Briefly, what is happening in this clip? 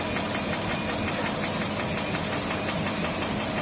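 Hydraulic breaker on a Caterpillar excavator hammering stone masonry in rapid, steady blows, over the excavator's diesel engine running under load.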